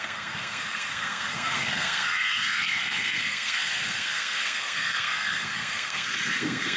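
Steady hiss of a fire hose's water spray striking a burning car and turning to steam, growing louder about one and a half seconds in, over the low rumble of the fire engine and its pump running.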